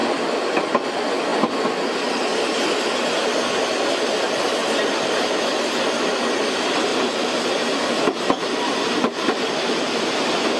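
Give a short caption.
Steady running noise of a 750 mm narrow-gauge steam train heard from aboard, with the rumble and rail clatter of the carriages.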